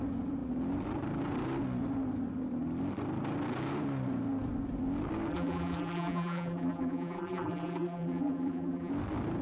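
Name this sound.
car engine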